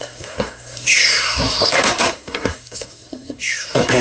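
Handling of a trading-card box and its metal tin: a scraping slide about a second in, a few sharp clacks around two seconds, and a knock near the end as the box is set down.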